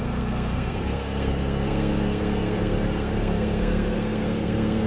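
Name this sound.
vehicle engine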